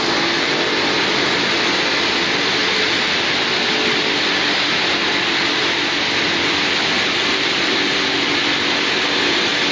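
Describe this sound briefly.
Factory processing line for foil snack sachets running: a steady, loud rushing hiss of conveyors, motors and air, with a faint machine hum underneath and no breaks.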